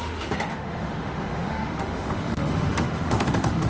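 Busy arcade din: a steady low rumble, with a run of sharp clacks in the second half.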